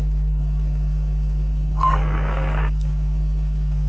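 Steady low electrical hum, the drone of an old television-style test card, with a short beep and then a burst of noise lasting just under a second about two seconds in.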